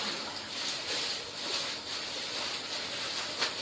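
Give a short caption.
Water splashing and running in an outdoor koi pond.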